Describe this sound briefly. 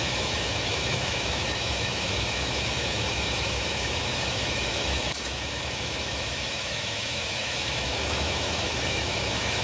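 Steady noise of a glassblowing furnace's gas burners and air blowers: an even rushing sound with a faint high whine held over it.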